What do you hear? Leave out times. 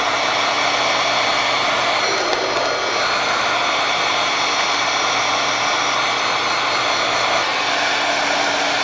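Heat gun blowing steadily, a rush of air with a steady hum from its fan motor, as it shrinks sublimation shrink wrap tight around a mug.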